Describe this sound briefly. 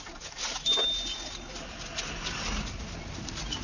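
Sandpaper rubbed by hand over a scooter's painted plastic body panel, a scratchy back-and-forth scraping with a few small knocks, over a steady low rumble.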